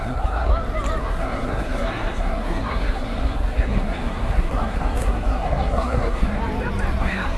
Yangpu Park, Shanghai - Diabolo
Park on the grass, People are diabolo, Binaural recording, Zoom H6+ Soundman OKM II
26 November 2013, ~12:00